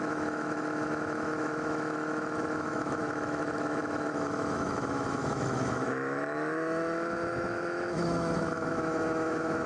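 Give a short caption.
A sport motorcycle engine heard from on board while riding through town.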